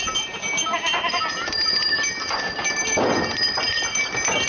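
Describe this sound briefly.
Goats' neck bells tinkling and clinking throughout as the herd moves.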